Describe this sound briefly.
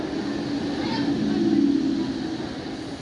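Electric multiple-unit local train running past at speed.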